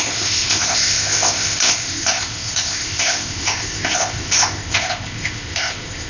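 Slotted metal spatula stirring ridge gourd curry in a metal kadhai, clinking and scraping against the pan about twice a second over a steady frying sizzle.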